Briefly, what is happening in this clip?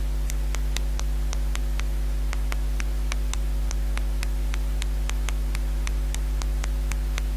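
Fingernails tapping on the touch screen of an old LG phone while texting.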